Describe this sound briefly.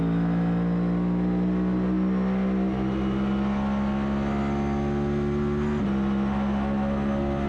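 NASCAR Cup Series car's pushrod V8 heard from inside the car at racing speed.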